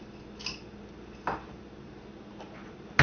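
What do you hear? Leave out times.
Small clicks and taps of a spice jar being shaken and handled over a glass measuring cup as granulated garlic is sprinkled into a sauce.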